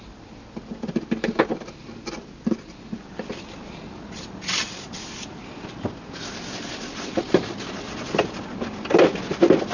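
Light clicks and knocks of a metal toolbox being handled, then a brief hiss of WD-40 sprayed from the aerosol can about four and a half seconds in. A cloth rag follows, rubbing over the painted metal with a few sharper clicks, the loudest near the end.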